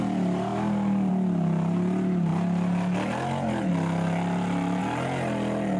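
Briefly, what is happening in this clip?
An ATV engine held at high revs while the machine ploughs through a deep mud hole. Its pitch keeps surging up and down as the throttle is worked.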